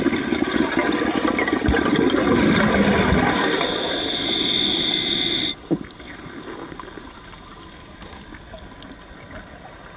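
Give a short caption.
Scuba diver's breathing heard underwater. There are three breath cycles, each with a rumble of exhaled bubbles and a hiss from the regulator.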